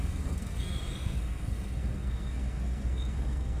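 Steady engine drone and road noise of a goods vehicle, heard from inside its cab while driving in traffic, with a faint, brief high-pitched tone about a second in.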